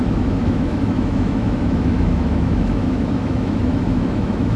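Steady low rumble inside a car's cabin: road and engine noise of the vehicle underway, with no distinct events.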